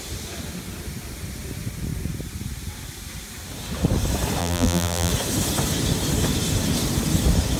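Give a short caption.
Steam train running along the line with a low rumble and wheel clatter.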